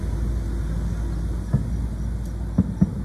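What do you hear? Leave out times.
Aerial firework shells bursting in the distance: about a dozen sharp booms at irregular intervals.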